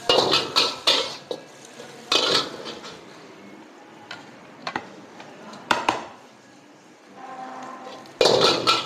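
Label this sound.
ladle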